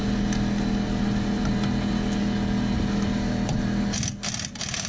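Impact wrench hammering on a wheel lug nut, a rapid clatter that starts about four seconds in, over a steady low hum.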